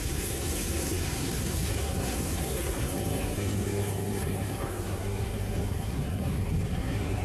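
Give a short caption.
Coaches of a steam-hauled passenger train rolling past close by on curved track: a steady rumble of wheels on rail.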